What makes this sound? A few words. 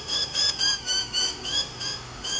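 mynah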